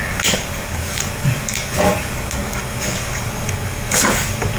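Scattered light clicks and crackles of vinyl sticker film being pressed and folded onto a sign's curved edge by fingers. There is a sharper click about half a second in and a brief rustle about four seconds in.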